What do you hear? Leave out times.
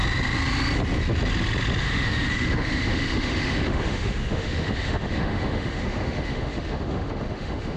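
Motorcycle engine accelerating away from a stop, its pitch rising.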